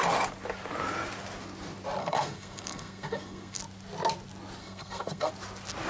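Light handling noise from fitting an oil burner onto its boiler mounting: a short rustle at the start, then a few scattered faint metal clicks and knocks.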